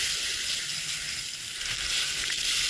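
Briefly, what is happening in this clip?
Skis sliding over packed piste snow at speed: a continuous scraping hiss from the skis, swelling and easing with the turns.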